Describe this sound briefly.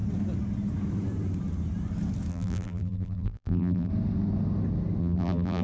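Side-by-side UTV engine running steadily at low speed, a constant low hum, with faint voices in the background.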